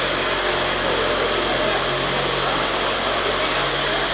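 A forklift truck running steadily as it drives off: an even mechanical noise with a faint hum and no breaks.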